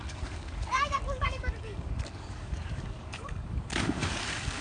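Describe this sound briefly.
Children swimming in a river.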